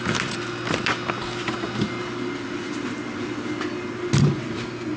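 A paper sheet carrying a flat copper-wire coil being handled, rustling in a few short bursts, the loudest about four seconds in, over a steady low hum.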